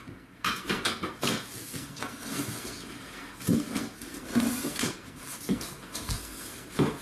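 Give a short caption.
A large cardboard shipping box being opened by hand: flaps pulled apart, with irregular sharp crackles and tearing sounds from the cardboard and packing tape.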